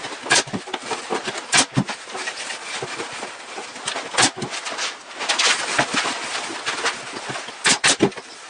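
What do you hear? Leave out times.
Staple gun firing single staples through burlap into a wooden chair frame.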